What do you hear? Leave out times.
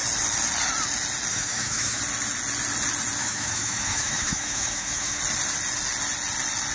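A motor running with a steady hum and hiss.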